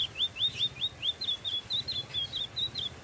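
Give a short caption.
Javan grey-throated white-eye (opior jawa) singing.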